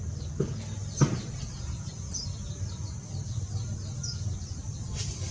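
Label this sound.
animal call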